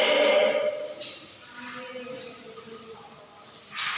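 A woman's voice trails off in about the first second, then it goes quiet apart from faint room sound and distant voices.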